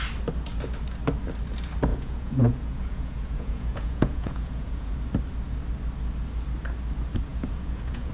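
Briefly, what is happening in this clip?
Hand squeegee and tucking tool working wet paint protection film on a car bumper: scattered small clicks, taps and scrapes, with a few short hissing swishes, over a steady low hum.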